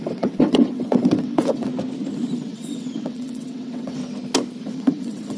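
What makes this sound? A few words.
handling noises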